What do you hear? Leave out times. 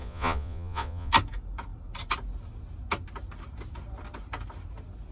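Screwdriver turning T25 Torx screws out of a car stereo's metal mounting: irregular sharp metallic clicks and taps, some in quick clusters.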